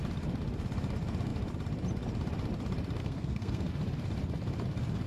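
Honda H'ness CB350's air-cooled single-cylinder engine running steadily while the motorcycle is ridden, with wind and road noise.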